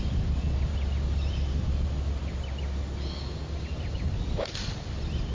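A single sharp crack of a golf club striking a ball from the tee, about four and a half seconds in, after a quiet address. The strike was not clean: the golfer feels he is catching the ball out on the toe.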